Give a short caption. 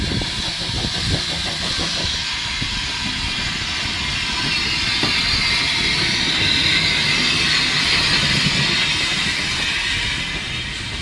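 Small steam tank locomotive drawing a carriage slowly past at close range. A few irregular exhaust beats come first.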